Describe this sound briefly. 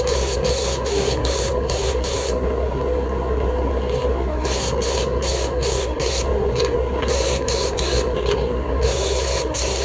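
Gravity-feed HVLP paint spray gun on a compressed-air hose spraying paint onto steel wheels: a hiss of air and paint that starts and stops again and again as the trigger is pulled and released for each pass, over a steady hum.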